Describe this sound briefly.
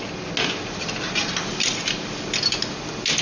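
Fine 30-gauge beading wire being wrapped tightly around a bundle of wire stems: faint, irregular small metallic ticks and scrapes, with a few louder clicks.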